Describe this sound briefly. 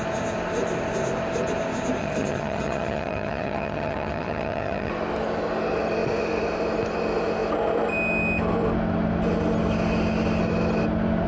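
Stepper motor on a converted Boss 5 CNC mill, run from a modern stepper driver set to 400 microsteps.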